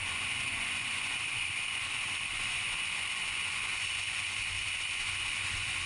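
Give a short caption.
Honda Civic's engine running hard at track speed over steady wind and road noise.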